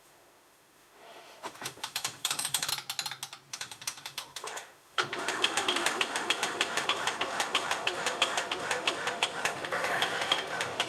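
Small milling machine's head rising on its column with a rapid mechanical gear clicking over a steady low hum. It starts in short irregular spurts and runs continuously from about five and a half seconds in.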